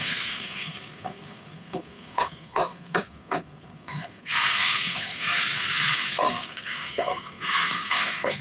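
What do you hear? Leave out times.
Garlic and onion sizzling in hot oil in a wok.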